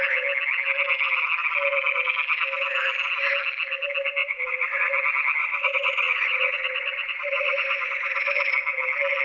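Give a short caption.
A chorus of many frogs calling at once: a dense, rapid trilling over a lower call repeated in steady pulses.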